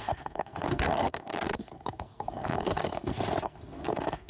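Irregular scrapes, scuffs and rustles from a phone being handled and rubbed against clothing and the boat while a person climbs out of a small sailboat's cabin.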